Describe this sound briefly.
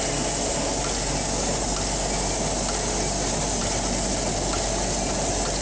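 Muller Martini HB35 book-sewing machine running: a dense, steady mechanical clatter of many fine rapid clicks over a constant hiss.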